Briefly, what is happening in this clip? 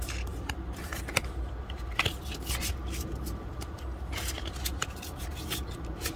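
Pokémon trading cards being handled and flipped through one at a time: faint, scattered clicks and slides of card stock over a low steady hum.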